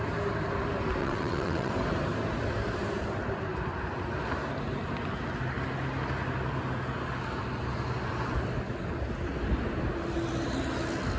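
Steady traffic noise of a busy multi-lane highway: tyre hiss and the engine drone of cars and heavy trucks passing, with the low hum of individual truck engines rising and fading.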